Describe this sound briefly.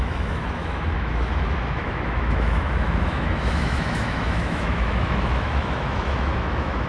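Outdoor street ambience: wind rumbling on the microphone over the hum of traffic below.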